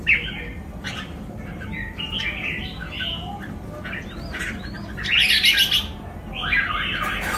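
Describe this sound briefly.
Caged pied red-whiskered bulbuls calling back and forth, a busy run of short chirps and harsh squawky calls.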